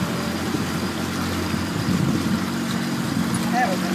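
Motorboat engine running steadily under way: a low, even hum under a steady rush of wind and water.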